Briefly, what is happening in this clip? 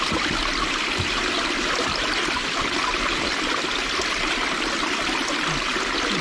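Small creek water trickling steadily past a beaver dam of sticks, an even rushing noise throughout.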